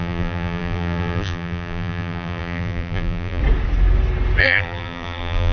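Steady low drone of a semi-truck tractor running bobtail at freeway speed, heard inside the cab. Heavier low rumbles come in the last two seconds, with a brief voice sound near the end.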